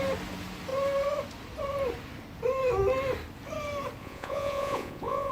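A dog whining: a string of about eight short, meow-like cries, each under half a second and arching up and back down in pitch, coming one to two a second.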